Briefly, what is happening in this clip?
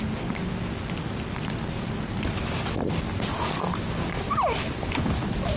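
After a moment of silence, pug puppies scuffle over a plush toy.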